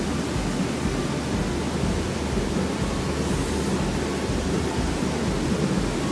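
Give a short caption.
Steady rushing water noise from an indoor spa pool, with whirlpool jets churning the water.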